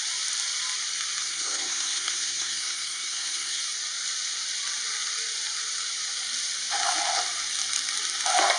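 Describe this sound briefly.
Egg fried rice sizzling steadily in a nonstick pan on high heat while a spatula tosses and scrapes it through.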